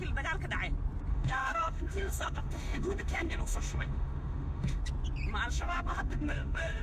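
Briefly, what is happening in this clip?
A woman talking at length inside a car, over a steady low rumble of engine and road noise.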